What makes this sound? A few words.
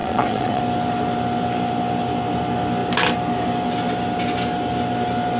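sewing machine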